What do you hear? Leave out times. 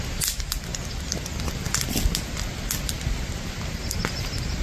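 Wood fire crackling, with irregular sharp snaps and pops over a low rumble.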